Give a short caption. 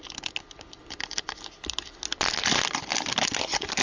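Plastic wrapper of a 2021-22 Donruss basketball card pack being torn open by hand.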